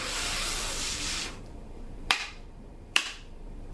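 A long breath blown onto a deck of oracle cards held at the mouth, a hissing exhale lasting about a second and a half. Then two short sharp clicks about a second apart as the deck is handled.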